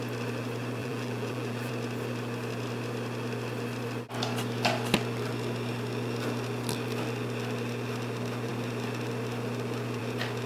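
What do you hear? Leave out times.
A steady low hum with room noise, and a few light taps and clicks as the cats paw at a wooden cat wheel.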